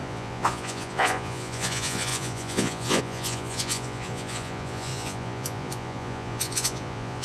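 Scattered light clicks and knocks of small engine parts and hand tools being handled while an oil-pump block-off plate and its gasket are fitted to a Yamaha 650 two-stroke engine, over a steady low hum.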